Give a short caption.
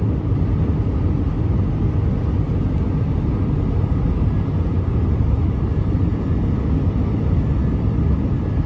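Airbus A319 cabin noise on final approach, heard from a window seat beside the wing and engine: a steady low rumble of the engines and rushing air that keeps on evenly.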